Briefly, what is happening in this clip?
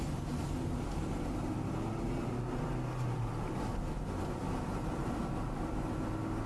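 A car driving at road speed, heard from inside the cabin: steady engine hum with tyre and road noise, the engine note drifting slightly up and down.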